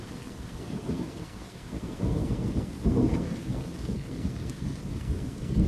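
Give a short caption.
Rolling thunder from a close thunderstorm, rumbling almost without a break.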